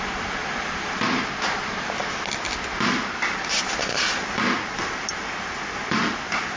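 Thumps and knocks from a person's rough play with dogs: about five sharp, loud hits at irregular intervals, with a few lighter clicks between them.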